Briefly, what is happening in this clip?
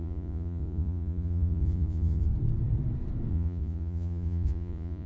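A car driving along the road: a steady low rumble of tyres and engine, swelling a little now and then.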